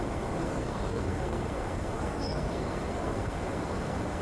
A small chinees windchime I recorded at a summer night